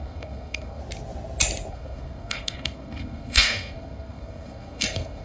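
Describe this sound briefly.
Sharp metal clicks of a bit-holder extension and bits being snapped into and out of a Wera screwdriver handle's bit holder, about seven separate clicks.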